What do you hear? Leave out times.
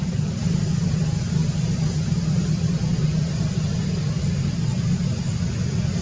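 A steady low rumble.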